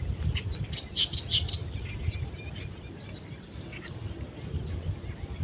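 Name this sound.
bird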